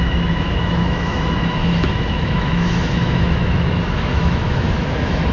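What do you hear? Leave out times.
TTC Line 1 subway train running.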